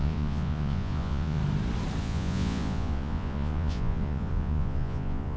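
An engine running steadily with a low hum, and a broad hiss that swells up and fades away around the middle.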